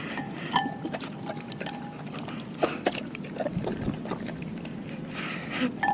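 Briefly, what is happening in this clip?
A Doberman eating raw food.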